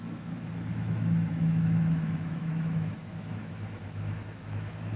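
A low, steady motor hum with two pitches, swelling about a second in and easing after about three seconds.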